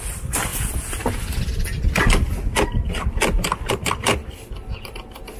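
A quick run of sharp knocks, about three or four a second, starting about two seconds in and growing fainter toward the end, over a low rumble.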